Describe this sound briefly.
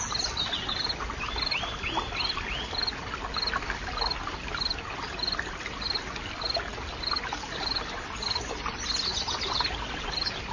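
Running water, like a stream.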